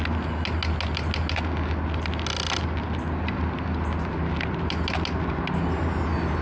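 Double E radio-controlled toy excavator's plastic tracks and small gear motors clicking and rattling as it drives over dirt. Runs of sharp clicks come near the start and again about four and a half seconds in, with a short buzzing motor whir about two seconds in.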